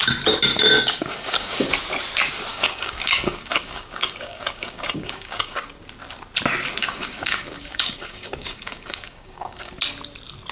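A person chewing and crunching mouthfuls of shawarma with crisp toasted bread, in irregular crunches, the loudest about half a second in.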